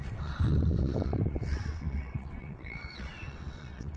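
A bird giving a few short calls, each a quick rise and fall in pitch, about three seconds in. Before them, about half a second in, comes a louder low rumble of noise.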